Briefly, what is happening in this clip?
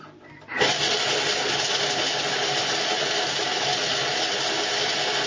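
Thermomix motor and blades chopping squares of chocolate.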